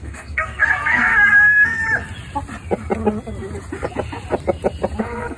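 A rooster crows once, starting about half a second in and lasting about a second and a half. Then rapid short clicks of ducks and chickens dabbling and pecking at feed in a bowl, with some clucking near the end.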